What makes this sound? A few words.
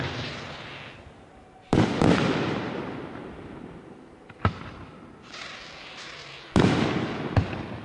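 fireworks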